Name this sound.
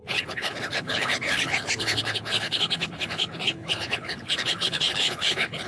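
horse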